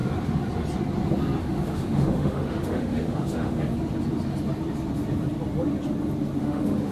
stansted express
train from stansted airport to london city.
recorded july 18, 2008.